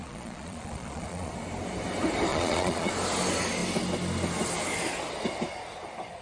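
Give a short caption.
A Northern Rail Class 158 diesel multiple unit approaching and passing at speed: a steady diesel engine drone builds as it nears.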